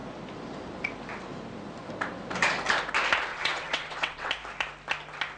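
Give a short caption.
Audience clapping as an award is handed over.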